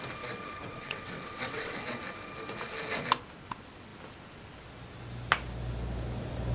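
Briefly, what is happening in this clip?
Small electric motor in a Lego model whirring with a slightly wavering pitch as it lifts the vent hood off the top of the external tank.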